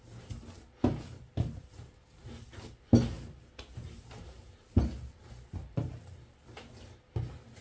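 Hands kneading mandazi dough on a smooth countertop: the dough is pressed, folded and thumped down, giving about seven irregular dull thuds, the loudest a little past the middle.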